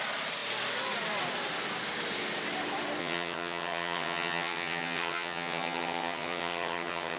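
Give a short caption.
A World War II tank's engine running as it moves slowly past close by, a deep steady drone under crowd chatter.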